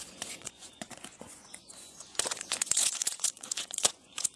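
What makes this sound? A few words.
card pack wrapper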